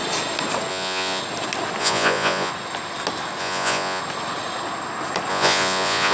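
Irregular sharp clicks and snaps, about ten spread over several seconds, over a steady outdoor hiss and a thin steady high tone.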